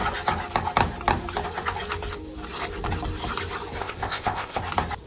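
Wooden spatula scraping and stirring flour into bubbling oil and chopped garlic in a nonstick frying pan, in quick irregular strokes over a sizzle: the flour being cooked in the oil to thicken the sauce.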